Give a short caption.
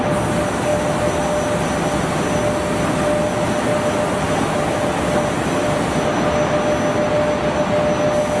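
Pull-up diaper production machine running on a trial run.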